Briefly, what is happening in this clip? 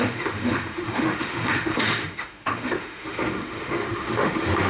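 Handle of a homemade steel bench vise being spun by hand to wind the screw: repeated metal clinks and knocks with scraping and rubbing as the steel bar turns in the screw head.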